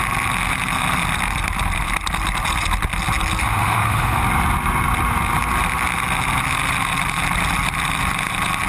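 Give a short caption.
Racing go-kart engine running hard, heard from on board the kart, steady and loud with its pitch wavering a little as the kart speeds up and slows through the corners.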